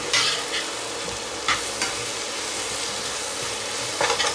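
Aubergine wedges sizzling in oil in a frying pan while a slotted metal spoon stirs them, with a few short scrapes of the spoon against the pan and a louder cluster of scrapes near the end.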